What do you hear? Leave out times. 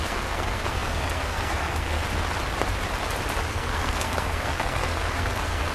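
Steady rain falling: an even hiss with a few sharper drop ticks scattered through it, over a low rumble.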